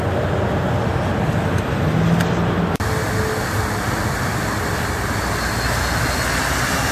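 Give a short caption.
Electric multirotor drone's motors and propellers droning steadily as it hovers and manoeuvres low over the ground, the pitch of the motor tones shifting as the throttle is worked. It is a test flight of revised MultiWii flight-controller PID settings.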